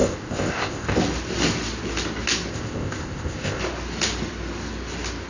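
Plastic wrapping rustling and crinkling as a wrapped kitchen item is handled and pulled out of a cardboard box, with a few short sharp crackles.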